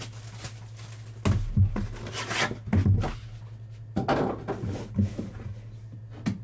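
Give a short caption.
Handling noise from a trading card hobby box being opened: scattered rustles and light knocks of cardboard on the table, with quiet stretches between.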